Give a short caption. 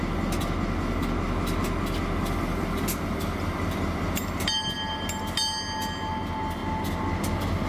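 Canadian Pacific EMD GP38-2 diesel locomotives running, a steady low rumble with scattered small clicks.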